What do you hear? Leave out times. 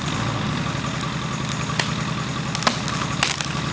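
An engine running at a low, steady idle.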